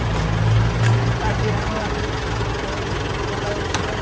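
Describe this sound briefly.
A low, steady engine rumble with indistinct voices over it and a few short clicks.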